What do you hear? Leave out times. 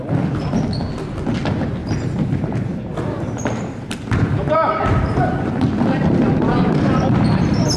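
Basketball game in a gym: a basketball bouncing on the hardwood floor, short high sneaker squeaks, and players' and onlookers' voices calling out, all echoing in the hall.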